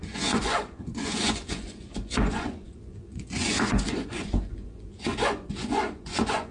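Kitchen knife slicing a white onion on an end-grain wooden cutting board: a string of rasping cuts through the onion, several ending in a sharp knock of the blade on the wood.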